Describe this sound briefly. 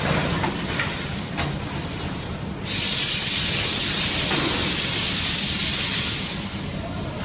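Light metallic clicks and knocks from a steel filing-cabinet drawer being fitted onto its slides.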